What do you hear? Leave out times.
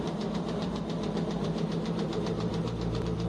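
SGD-260 gauze bandage machine, a crochet knitting machine, running steadily at speed: a rapid, even mechanical clatter over a steady hum.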